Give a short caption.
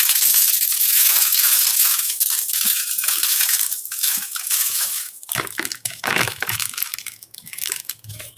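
Aluminium foil crinkling and tearing as it is handled and folded around food, in several long stretches of crackling with short gaps between.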